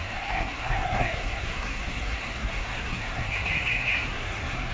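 Spotted dove giving two short, soft coo notes about half a second in, with brief high chirps of small birds just after and again around three and a half seconds in, over a low steady outdoor rumble.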